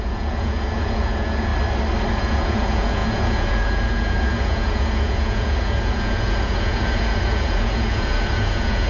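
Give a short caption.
Fighter jet engine noise heard from inside the cockpit during the takeoff roll and climb-out. A steady rumble carries a whine that slowly falls in pitch.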